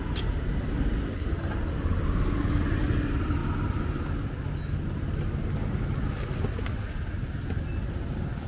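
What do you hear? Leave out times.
Steady outdoor street ambience: a low rumble of road traffic and motorbikes, with faint voices in the background.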